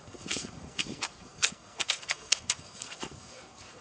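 Footsteps on a patch of lawn soaked by a leaking buried water pipe: an irregular string of sharp ticks and soft thuds as a boot steps about on the wet grass.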